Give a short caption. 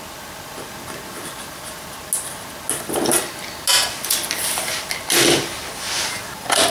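Hands handling a thin sheet-metal 5-litre beer keg.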